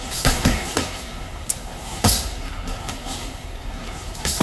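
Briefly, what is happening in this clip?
Boxing gloves hitting a TKO heavy punching bag: irregular thuds, some coming in quick pairs.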